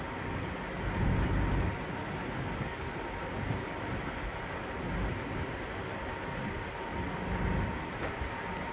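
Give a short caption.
Steady rumble of the MV Saaremaa 1 ferry's engines with a faint steady whine.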